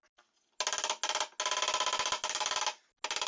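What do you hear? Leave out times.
Quick clicks, clinks and rattles of hand tools and metal parts being worked at an electrical consumer unit.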